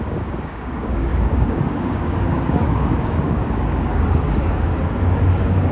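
Road traffic on a wide city avenue: cars driving past in a steady low rumble that swells a little about a second in.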